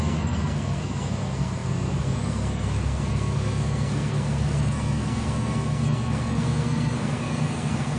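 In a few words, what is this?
bus engine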